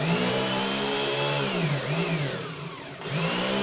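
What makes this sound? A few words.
jigsaw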